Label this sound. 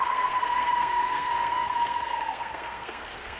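audience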